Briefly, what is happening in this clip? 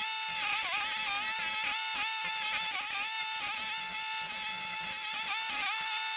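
Toro STX-38 stump grinder running hard, its spinning cutter wheel grinding into a wood stump. The machine's pitch wavers continually as the cutter bites and eases.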